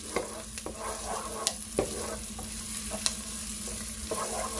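Chopped onion and garlic sizzling gently in olive oil over medium-low heat, stirred with a wooden spoon that clicks sharply against the pot a few times.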